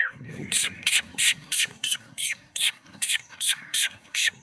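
A person calling a bull with a quick, regular run of about a dozen sharp hissing mouth sounds, roughly three a second, some with a short squeak.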